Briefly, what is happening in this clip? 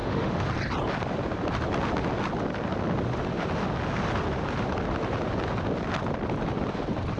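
Wind rushing over the microphone on a fast downhill mountain-bike descent, over the steady rumble of the tyres on the dirt track, with a few sharp knocks from the bike hitting bumps.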